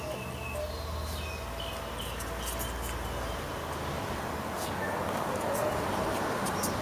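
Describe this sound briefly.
Low background hum with a few short, faint high chirps and scattered light clicks of plastic automotive relays being handled and set down.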